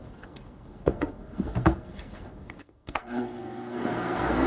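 A few light clicks and knocks as the Vitamix blender's container and lid are handled. Then, about three seconds in, the blender's motor starts running and grows louder as it blends thick sauce.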